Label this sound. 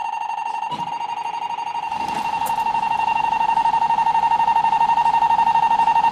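warning buzzer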